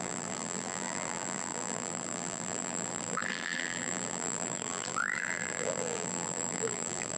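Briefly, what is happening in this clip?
Steady high-pitched insect drone.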